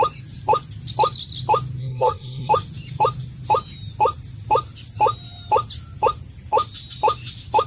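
White-breasted waterhen (ruak-ruak) lure call played back to draw the bird to the snares: a short rising note repeated at a very even pace, about twice a second.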